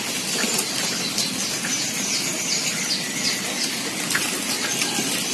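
Small caged songbird giving a run of short, high, falling chirps, about three a second, over a steady hiss.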